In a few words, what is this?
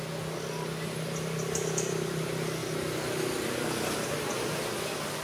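vehicle engine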